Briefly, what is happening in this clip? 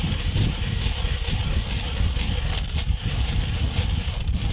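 Hand ice auger drilling a hole through lake ice.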